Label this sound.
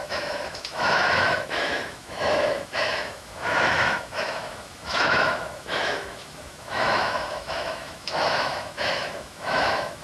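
breathing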